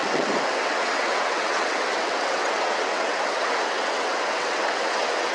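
Ocean surf washing onto a beach, heard as a steady even rush.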